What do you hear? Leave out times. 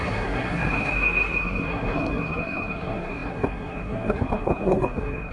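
Freight train of coal hopper cars rolling past and moving away, its rumble slowly fading, with a steady high-pitched wheel squeal.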